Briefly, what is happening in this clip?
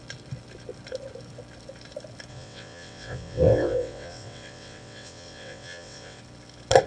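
Water sloshing, splashing and bubbling around a diver's camera as he goes under and surfaces again, heard in bursts.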